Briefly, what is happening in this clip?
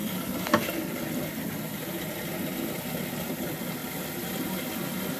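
Steady fizzing and churning of water as a pump-driven DIY venturi injects a stream of fine air bubbles into a glass aquarium.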